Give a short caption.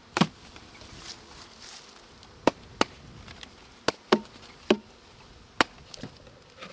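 Honeybees from opened package boxes buzzing, with many sharp clicks and light knocks scattered through.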